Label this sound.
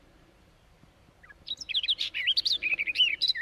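barred warbler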